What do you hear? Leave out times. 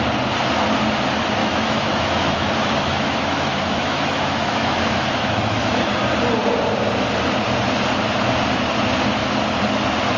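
Modified pulling tractor's supercharged engine running at the line with a steady, lumpy idle and a couple of short throttle blips.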